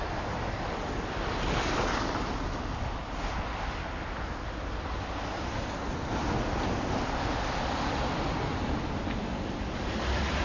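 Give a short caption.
Wind buffeting the microphone during a snowstorm.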